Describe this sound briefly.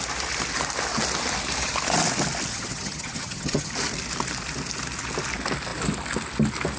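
Water splashing and trickling as fish are scooped out of a trap with a hand net and tipped onto a tray, with many small wet slaps and clicks.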